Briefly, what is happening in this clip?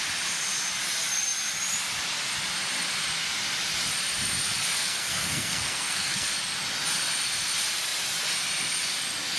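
BR Standard steam locomotive hissing steam as it moves slowly past at close range, with faint high squealing tones over the hiss.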